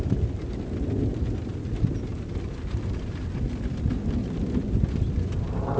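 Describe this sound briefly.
Rolling anvil thunder from an overhead thunderstorm, rumbling almost without a break.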